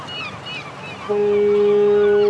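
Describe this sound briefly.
Birds calling in short, repeated chirps.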